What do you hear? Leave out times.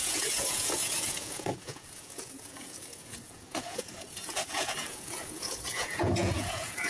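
Dry sand-and-cement balls crushed by hand, crunching and crumbling, with gritty grains pouring and pattering down.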